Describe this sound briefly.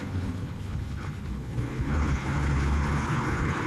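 Motor vehicle noise.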